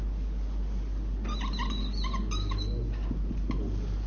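Marker squeaking on a whiteboard in a run of short, high chirps as a word is written, lasting about a second in the middle, over a steady low hum.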